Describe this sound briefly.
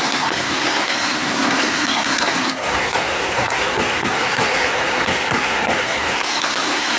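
A plastic spoon mashing and stirring damp carp-bait dough in a plastic bowl: irregular small clicks and scrapes of the spoon against the bowl, over a faint steady hiss.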